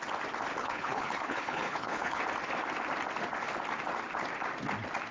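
An audience applauding: many hands clapping together, steady throughout.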